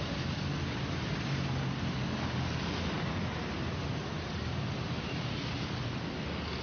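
Distant jet engine noise from an Airbus A320-216 with CFM56 engines, climbing out after takeoff as it passes overhead: a steady low rumble that swells slightly about one and a half to two and a half seconds in and eases a little toward the end.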